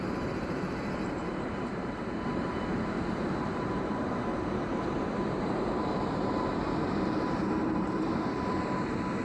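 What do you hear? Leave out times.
WAP-5 electric locomotive rolling slowly past at close range.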